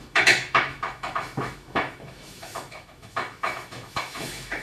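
Dark laminated-board bed-frame panels being handled by hand during assembly: an irregular run of short knocks and scrapes, the loudest about half a second in.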